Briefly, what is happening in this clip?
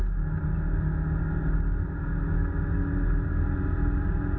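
Peugeot 205 rally car's four-cylinder engine heard from inside the cabin under hard driving.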